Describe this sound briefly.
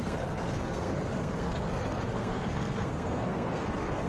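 Steady wind buffeting the microphone of a moving small motorbike, with the bike's running and road noise underneath.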